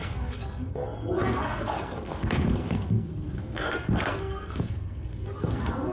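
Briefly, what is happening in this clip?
Sealed lead-acid batteries being set down one after another on a tiled floor: a series of knocks and thuds.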